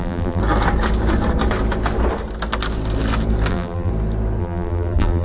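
Excavator engine running steadily while its bucket handles big tree stumps, with wood and roots cracking and knocking. The loudest knock comes about two seconds in.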